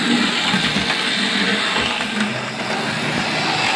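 Vintage Hornby Dublo 3-rail N2 tank engine model running round a track loop: a steady whirr of the electric motor and gears with the wheels running on the rails. The locomotive has just had a service and a remagnetised motor.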